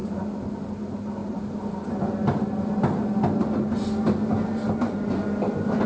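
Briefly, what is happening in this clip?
Running noise of an ET2M electric multiple unit heard from inside the car: a steady hum and rumble with scattered clicks from the wheels over rail joints.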